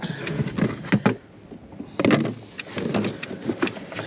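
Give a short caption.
Irregular knocks, clicks and clatter of things being handled and bumped inside a small fishing boat.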